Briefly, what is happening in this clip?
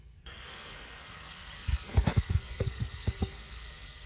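Air hissing steadily out of a bicycle tyre valve as its core is held down with a small screwdriver to deflate the tyre.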